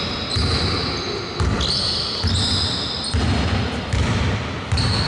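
A basketball being dribbled on a wooden gym floor, bouncing about once a second, with short high squeaks in between.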